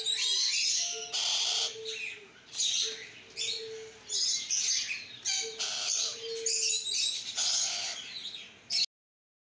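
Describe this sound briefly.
Black-capped lory chick calling over and over with harsh, raspy, high-pitched squawks: the begging calls of an unweaned parrot chick.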